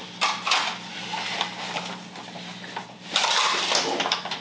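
Sig P320 pistol being worked during a dry-fire reload: a run of short metallic clicks and clatter from the magazine and slide, the loudest about three and a half seconds in.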